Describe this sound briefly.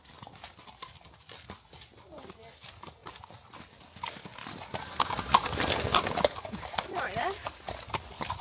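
Horses' hooves clip-clopping at a walk on a dirt track, a steady run of strikes.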